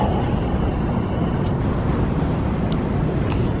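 Steady low rumble of wind blowing against a metal-sided indoor riding arena, with a few faint ticks.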